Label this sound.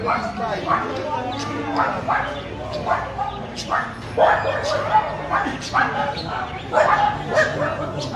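dog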